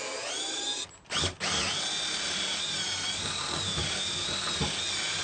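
Cordless drill boring holes into the end grain of a wooden block. The motor whine rises as it speeds up just under half a second in, stops briefly with a short burst at about a second and a half, then runs steadily.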